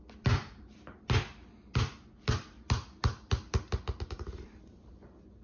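A size-5 Umbro Neo Swerve football is dropped onto a hardwood floor and bounces a dozen or more times. The bounces come quicker and fainter until it settles about four seconds later.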